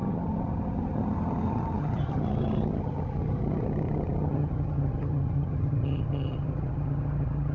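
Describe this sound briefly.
Honda CB350RS's single-cylinder engine and exhaust heard from the rider's seat while riding.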